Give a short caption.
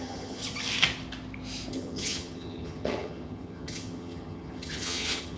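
Irregular short scrapes and crackles of an onion being cut and handled with a knife, over a faint steady hum.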